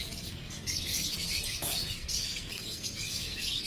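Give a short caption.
Many small birds chirping continuously, a dense high twittering.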